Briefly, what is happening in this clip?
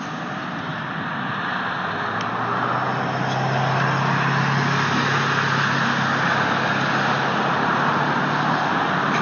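Road traffic on a highway: vehicles pass one after another, the tyre and engine noise swelling and fading.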